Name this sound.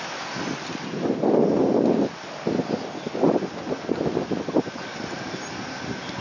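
wind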